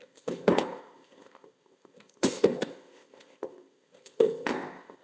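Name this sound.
water bottle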